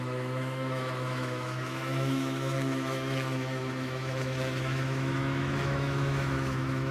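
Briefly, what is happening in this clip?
Ruris RXi 3000 battery-powered lawn mower running, its electric motor and blade giving a steady hum with a set of higher tones.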